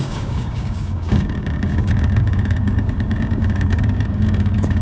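Boat's outboard motor starting up and running steadily, its steady hum picking up after about a second as the boat is moved.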